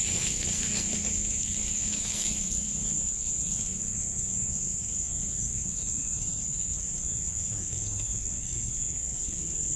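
Steady high-pitched drone of insects in the streamside vegetation, holding one even pitch throughout. A few faint rustles come in the first couple of seconds.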